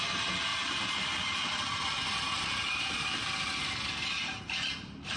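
Mechanical tool running steadily with a hissing whir, stopping about four and a half seconds in, followed by a couple of short clattering knocks.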